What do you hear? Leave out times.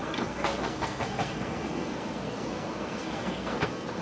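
JCB 3DX Super backhoe loader's four-cylinder diesel engine running steadily as the backhoe works.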